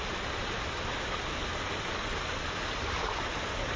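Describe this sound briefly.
Wind buffeting the microphone of a body-worn camera: a steady rushing noise with a heavy low rumble.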